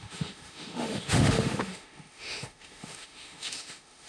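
Footsteps and rustling in dry leaf litter as gear is carried in, with one heavy thump about one and a half seconds in.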